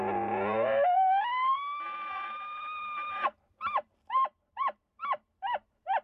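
Elk bugle: a low growl that rises into a long, high whistle, held and then cut off, followed by seven quick chuckles about two a second.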